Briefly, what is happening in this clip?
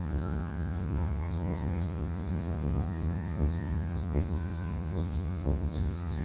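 A dense chorus of birds chirping.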